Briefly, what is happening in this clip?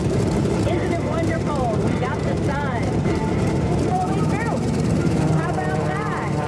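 Radial piston engines of taxiing WWII Navy fighters, among them an FM-2 Wildcat, running at low power as a steady loud drone.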